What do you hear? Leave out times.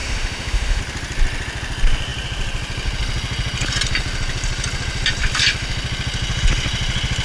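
Honda 500 FA ATV's single-cylinder engine running under load while pulling a tillage implement.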